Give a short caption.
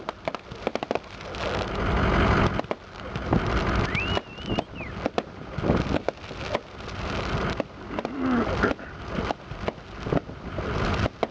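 Fireworks going off in quick succession: many sharp bangs and crackles of bursting shells and fountains.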